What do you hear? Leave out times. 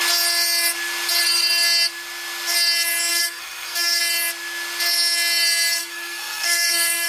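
Small rotary tool with an abrasive grinding stone, its motor running with a steady whine while the stone grinds rust off a metal belt buckle.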